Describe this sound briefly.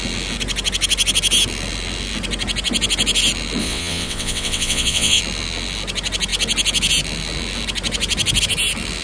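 Cicadas singing.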